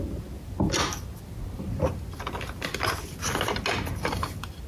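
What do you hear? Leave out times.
3D-printed plastic kit parts handled and fitted together by hand: clicks, clatter and plastic-on-plastic scraping in irregular bursts.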